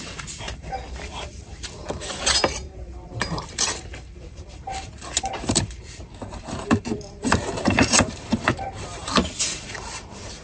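Narrow tabletop decor signs clacking and knocking against each other as a hand flips through them in a display box. The sharp clacks come irregularly, loudest in a burst about eight seconds in, over a low steady store hum.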